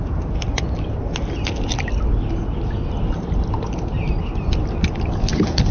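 A small flathead dropped back into shallow river water: a sharp splash near the end, over a low steady rumble and scattered light clicks from handling the fish.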